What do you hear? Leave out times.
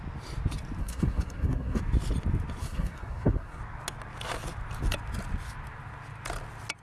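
Wind rumbling on the camera microphone, with knocks, clicks and scrapes of handling as the battery of a landed DJI Phantom quadcopter is unplugged.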